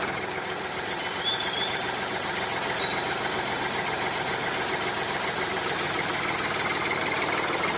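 Tractor engine running steadily with a fast, even knock, loud and unchanging, cutting in suddenly and stopping just as suddenly.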